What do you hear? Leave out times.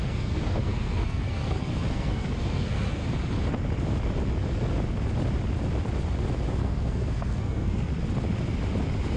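Steady, unbroken low rumble of wind noise, with a faint high hum above it.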